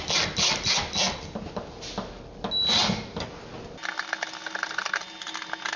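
Cordless drill driving a switch mounting screw through plastic spacers into the box in quick short bursts, about three a second, over the first second or so. Later only faint small clicks of handling at the switch.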